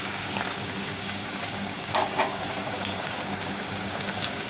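Sliced onions sizzling in hot mustard oil in a steel kadhai while being stirred, with a couple of sharp clinks of the spatula against the pan about two seconds in.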